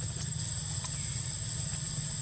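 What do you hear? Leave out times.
Forest ambience: a steady high-pitched whine over a low rumble.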